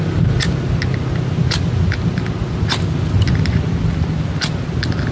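Pocket knife whittling a dead stick: about six sharp clicks roughly a second apart as the blade bites into the wood, with fainter small ticks between the strokes.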